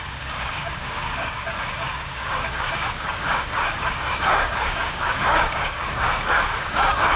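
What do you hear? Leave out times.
Six-axis motion simulator's machinery running.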